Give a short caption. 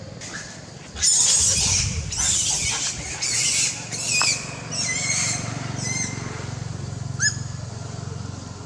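Long-tailed macaques screaming.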